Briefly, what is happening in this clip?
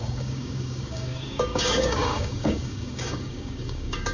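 Slotted metal spoon stirring and scraping against a metal cooking pot of tomatoes, green chillies and masala frying in oil, over a steady sizzle.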